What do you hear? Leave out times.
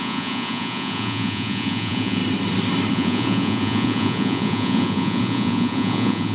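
Cabin noise inside an Airbus A319 on final approach: steady jet engine hum and rushing air, with a thin whine above.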